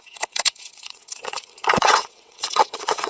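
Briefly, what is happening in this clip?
Irregular crackling, crinkling and clicking of plastic dash trim being handled and fitted.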